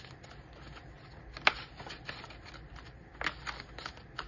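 Paper banknotes rustling as a stack of cash is handled and slid into a ring binder's pocket, with two short sharp clicks, about one and a half seconds in and again near three and a half seconds.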